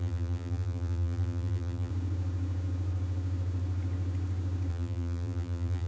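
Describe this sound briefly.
Steady low hum throughout.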